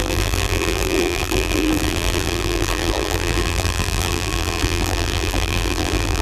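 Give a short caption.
Scattered knocks and clicks from hands working over and behind a truck's dashboard for its hidden bolts, over a steady low hum.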